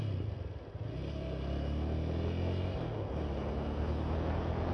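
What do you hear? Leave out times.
Steady road noise growing louder.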